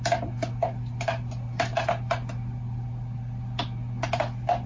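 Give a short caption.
A spoon taps and scrapes against a plastic blender cup and glass jar as frozen blue curaçao slush is scooped out onto a layered drink: light, irregular clicks, some in quick runs, over a steady low hum.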